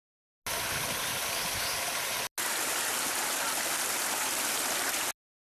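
Small garden waterfall spilling into a pond: a steady rush of falling water that cuts in abruptly under a second in, drops out for an instant partway, and cuts off abruptly shortly before the end.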